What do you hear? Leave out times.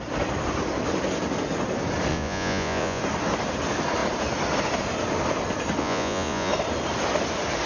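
Intermodal freight train cars, trailer flatcars and double-stack container well cars, rolling past: steel wheels running on the rails in a loud, steady rumble and rattle.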